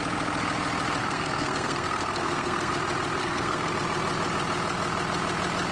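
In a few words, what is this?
diesel engine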